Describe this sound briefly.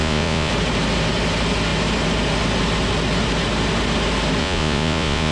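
Piston engine and propeller of a small single-engine airplane droning steadily in flight, with wind rushing past, heard from the cockpit.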